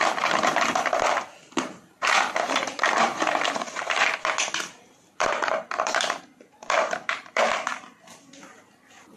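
Hollow plastic toy balls and small plastic toys jostled by hand in a plastic toy bathtub, clattering and rattling against each other in about four bursts of a second or two, with short pauses between.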